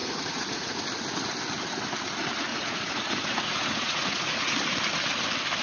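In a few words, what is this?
flowing water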